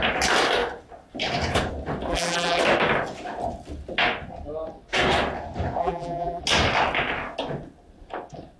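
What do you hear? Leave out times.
Table football being played: sharp knocks as the ball is struck by the plastic men and rods bang against the table, coming at irregular intervals with a few louder slams among them.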